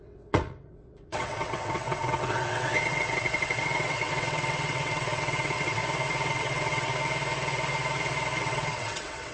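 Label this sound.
stand mixer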